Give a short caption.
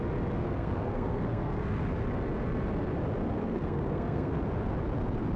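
Superbike engine running at speed under heavy wind rush on the microphone.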